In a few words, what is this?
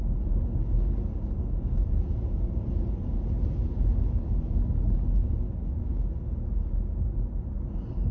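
car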